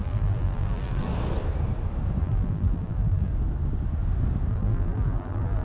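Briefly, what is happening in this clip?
Wind rumbling over a bicycle-mounted camera's microphone while riding in road traffic, with the noise of cars' engines and tyres swelling and fading as vehicles pass.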